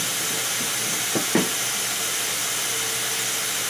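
Kitchen faucet running steadily into a stainless steel sink, with two brief knocks a little under one and a half seconds in.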